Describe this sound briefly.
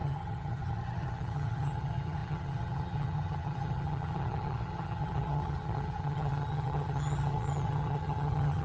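Heavy-equipment diesel engine running steadily.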